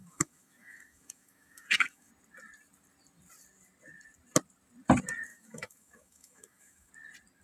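Goats eating fresh green fodder: a handful of faint, sharp crunches and snaps of stems, scattered irregularly, with soft rustling in between.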